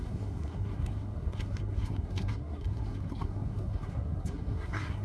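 Eating sounds: chewing and scattered small clicks of food and wrappers, over a steady low hum inside a car.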